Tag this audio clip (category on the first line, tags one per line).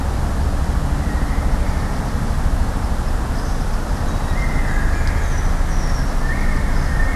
Soundscapes > Nature
Dendrophone
alice-holt-forest
nature
artistic-intervention
data-to-sound
modified-soundscape
raspberry-pi
natural-soundscape
sound-installation
soundscape
weather-data
field-recording